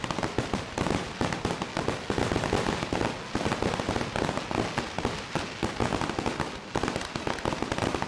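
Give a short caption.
Fireworks display in a heavy barrage: shell bursts, bangs and crackles follow one another so closely that they merge into one continuous racket with no break.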